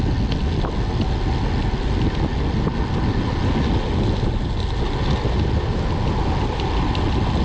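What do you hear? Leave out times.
Steady wind rushing over the microphone of a rider on a road bike, a constant low rumble.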